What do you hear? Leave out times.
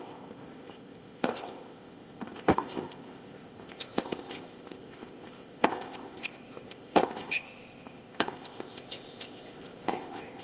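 Tennis rally on a hard court.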